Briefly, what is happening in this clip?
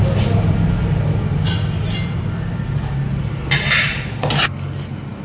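Large knife blades clinking and knocking against metal and the cutting board during tuna butchering: scattered sharp clanks.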